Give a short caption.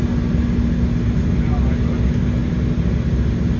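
Cabin noise of an Embraer E190 airliner in flight, heard from a window seat beside the wing: a steady low roar of airflow and its General Electric CF34 turbofan engines.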